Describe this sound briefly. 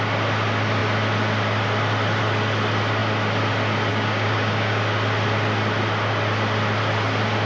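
Cabin noise of a high-wing propeller airplane in flight.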